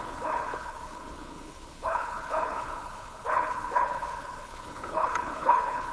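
West Siberian laikas barking faintly and repeatedly, the barks mostly coming in pairs about half a second apart: the dogs baying a bear.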